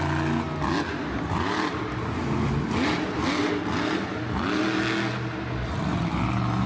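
Monster truck engine revving up and down again and again as the Bigfoot truck drives and pops wheelies around the arena floor.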